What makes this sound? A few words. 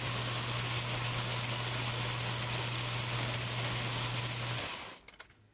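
metal lathe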